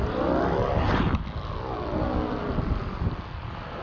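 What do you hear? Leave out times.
Dual-line stunt kite (Premier Widow NG) buzzing as it swoops.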